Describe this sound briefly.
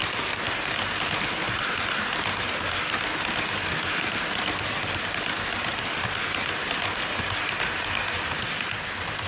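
HO scale model train running on KATO Unitrack: a dense rattle of fine, rapid clicks from wheels and rail joints over a steady rumble.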